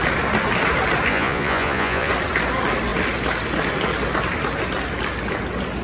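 Audience applauding: dense, sustained clapping from many people that thins toward the end.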